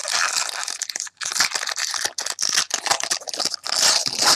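2011 SP Authentic football card pack's wrapper crinkling and crackling as it is torn open and pulled apart, with a brief pause just over a second in.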